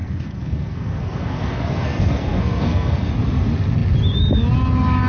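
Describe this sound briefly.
Chevrolet Silverado pickup accelerating hard on snow-covered ice, its engine running under load as the rear wheels spin and throw snow; the rumble grows steadily louder.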